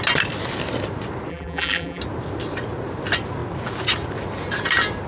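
Digging tool cutting into lawn soil: a series of short, crunchy scrapes, about six, spaced irregularly a second or so apart.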